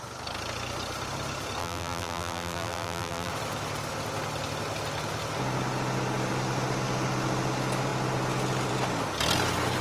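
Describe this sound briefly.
1959 Allis-Chalmers D17 tractor engine running steadily at low speed.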